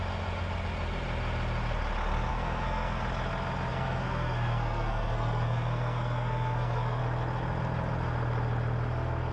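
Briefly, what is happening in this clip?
1998 Peterbilt semi truck's diesel engine running steadily.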